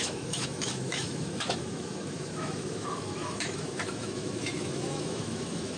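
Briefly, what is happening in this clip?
A metal spatula clanging and scraping in a large wok while fried rice sizzles as it is stir-fried. Street traffic comes first, before the clanging starts.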